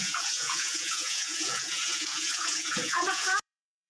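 Water running and splashing: a wall tap pouring into a plastic bucket while a dipper of water is poured over someone's head. The rush is steady, then cuts off suddenly about three and a half seconds in.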